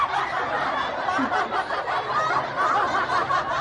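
People giggling and laughing.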